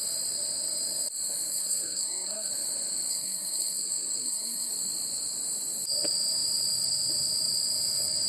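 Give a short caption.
A steady, high-pitched chorus of summer insects in tall grass.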